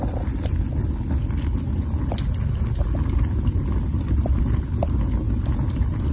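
Wood campfire burning, with scattered crackles and pops over a steady low rumble.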